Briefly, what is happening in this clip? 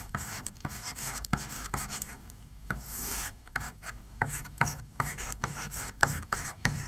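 Chalk writing on a chalkboard: quick taps and scratches as letters are formed.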